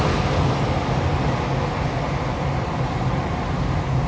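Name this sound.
car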